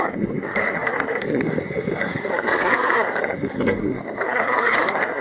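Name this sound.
surf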